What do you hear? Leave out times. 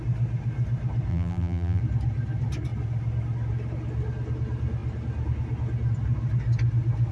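1978 Chevrolet C10 pickup's engine heard from inside the cab.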